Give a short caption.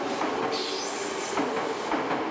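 Toei 5300-series electric train moving off along the platform.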